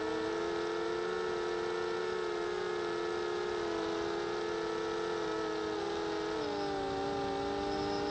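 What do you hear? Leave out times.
250-size FPV quadcopter's brushless motors and propellers whining steadily as it flies low, heard from the onboard camera.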